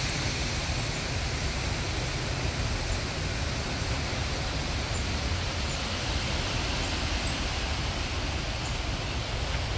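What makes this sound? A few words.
wind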